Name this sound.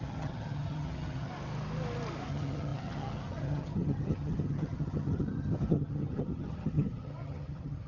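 vehicle engine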